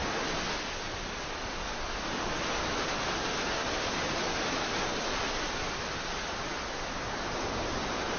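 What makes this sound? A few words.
floodwater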